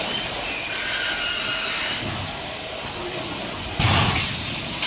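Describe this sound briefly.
Automatic plywood hot press line running in the factory.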